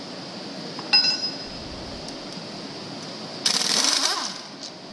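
A pneumatic impact wrench runs for about a second near the end, backing out a screw on the clutch's air tube holding plate. Earlier there is a single sharp, ringing metallic clink, over a steady hum.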